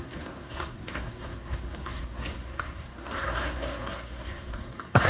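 A person eating: soft chewing and small clicking mouth and utensil sounds, then a louder crunchy bite near the end.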